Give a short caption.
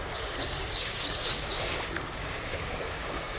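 Shallow creek water flowing over gravel, a steady wash.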